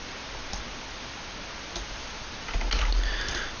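A few faint, scattered computer mouse clicks over quiet room noise.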